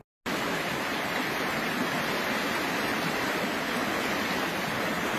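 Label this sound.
river rapids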